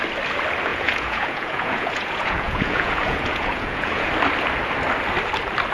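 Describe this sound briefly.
Sea kayak under way: paddle strokes splashing in choppy sea water with steady sloshing, and wind buffeting the microphone at times.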